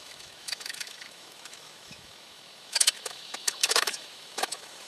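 Light metallic clinks and rattles of bolts, nuts and a tool as a sissy bar is fitted at the seat of a BMX: a few ticks about a second in, then quick bunches of clinks from about three seconds in, the busiest around four seconds.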